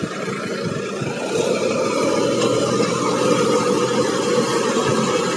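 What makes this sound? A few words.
tractor engine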